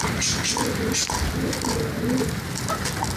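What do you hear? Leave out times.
Domestic pigeons cooing.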